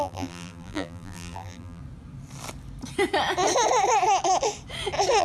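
Baby laughing: after a short lull, a long run of rapid, high-pitched giggles about three seconds in, a shorter run after it, and a few short bursts near the end.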